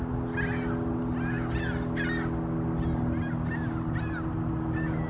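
A flock of birds calling noisily, with many short overlapping calls several times a second, over a steady low hum.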